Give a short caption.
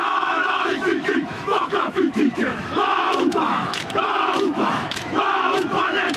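A rugby team performing a haka: a group of men shouting and chanting the Māori war cry in unison, with frequent sharp slaps and stamps.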